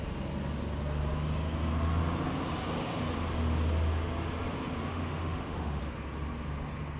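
Street traffic: a motor vehicle's engine rumbling past on the city street, swelling twice, about two and three and a half seconds in.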